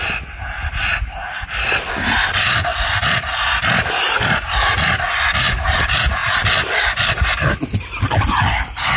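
Pocket bully dog panting hard with its mouth open, in quick, even breaths about three a second.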